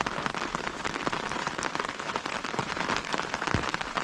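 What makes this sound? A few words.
rain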